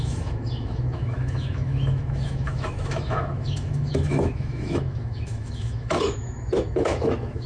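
Wooden boards knocking and sliding on a miter saw's table and fence as they are set in place by hand: light clicks and scrapes, then a cluster of sharp knocks near the end, over a low steady hum.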